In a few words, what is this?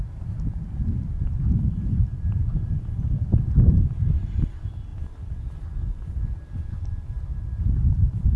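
footsteps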